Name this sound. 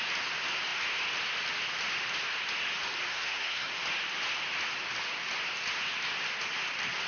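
audience applause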